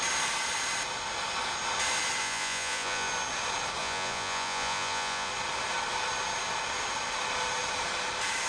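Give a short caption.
DeWalt router spindle on a BobsCNC E3 desktop CNC running with a steady high whine as its V-bit carves star shapes into a painted wood panel. The cutting hiss eases off briefly several times while the whine carries on.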